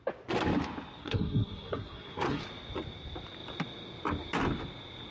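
A metal push bar on a door pressed with a loud clunk as the latch releases, followed by further knocks and a second loud thud as the door swings and bangs shut near the end. A steady high-pitched tone sets in with the first clunk and keeps sounding.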